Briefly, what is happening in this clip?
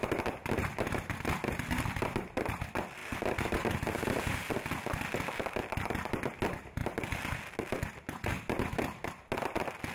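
Consumer fireworks finale: a dense, rapid barrage of overlapping bangs from aerial shells and cakes going off.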